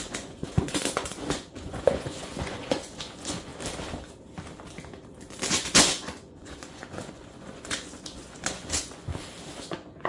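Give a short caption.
Packing tape being picked at and torn off a cardboard shipping box.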